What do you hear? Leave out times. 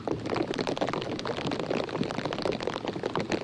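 Steady patter of rain, a dense, even crackle of drops.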